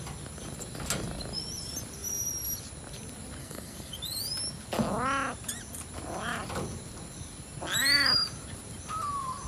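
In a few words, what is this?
jungle cat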